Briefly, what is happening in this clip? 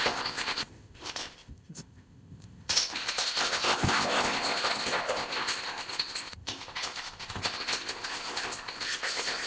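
A chain of toppling dominoes, a dense rapid clatter of clicks.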